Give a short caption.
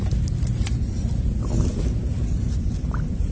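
Steady low rumble with scattered small clicks and rustles as fishing gear and a cloth are handled close to the microphone.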